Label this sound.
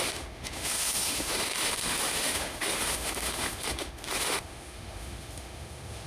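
dry leaves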